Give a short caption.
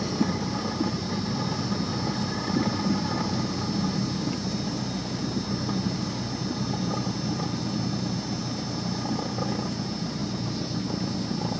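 Small single-engine propeller plane's engine running at low power, heard from inside the cabin as a steady drone with a constant high whine on top, while the plane rolls out on the runway after touchdown.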